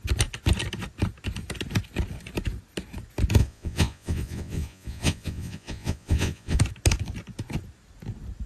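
Fingers working small plastic GoPro mounting parts and a hand-turned screw close up: a busy, irregular run of small clicks, taps and rubs.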